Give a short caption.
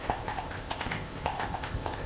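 Horse hooves clip-clopping steadily as a horse-drawn carriage moves along, over a steady low rumble.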